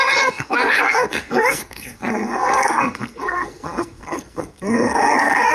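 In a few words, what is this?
puppy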